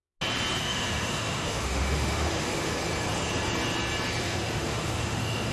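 Steady jet engine noise from airliners taxiing on the apron, with a faint high whine over a broad rush. The sound drops out abruptly for about a third of a second just after the start, where the camcorder recording breaks, then resumes at the same level.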